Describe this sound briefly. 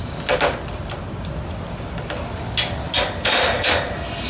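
Metal wire dog crate door being unlatched, swung open and latched shut again, its latch and wire panels clinking and rattling in several short bursts.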